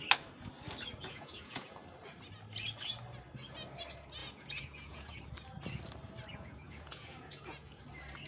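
Small cage birds, zebra finches and budgerigars, chirping and chattering faintly in an aviary. Two sharp clicks come about half a second and one and a half seconds in.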